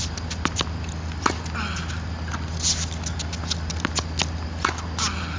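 A tennis ball struck twice by a racket, each a sharp pop with a short string ring, about three and a half seconds apart. Each hit comes just after the ball bounces on the hard court. Shoe scuffs and a steady low hum sound underneath.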